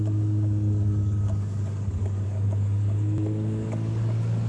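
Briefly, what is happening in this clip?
Westfield Sport Turbo's turbocharged Vauxhall four-cylinder engine running steadily under way, heard from the open cockpit.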